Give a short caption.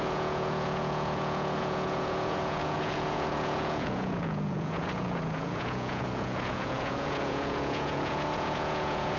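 Speedboat's exposed V8 inboard engine running hard, with wind across the microphone.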